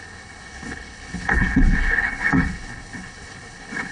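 Landing net's handle knocking against the kayak hull: three sharp knocks with a short clatter, spread over about a second near the middle.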